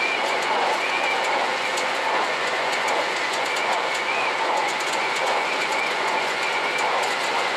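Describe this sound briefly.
JR Shikoku 2000-series diesel express train running, heard from inside the car.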